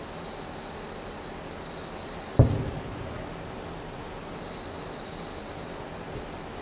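One distant fireworks shell bursting: a single sharp boom about two seconds in, trailing off in a short rolling echo. A steady high insect trill runs underneath.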